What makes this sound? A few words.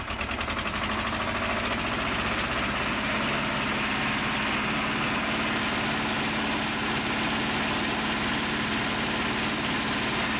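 tractor engine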